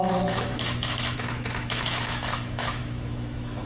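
A quick, irregular run of small clicks and taps lasting about three seconds, after a brief bit of a man's voice at the start.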